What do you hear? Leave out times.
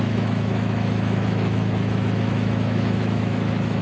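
Multi-purpose chopper-shredder machine running with a loud, steady engine-like drone.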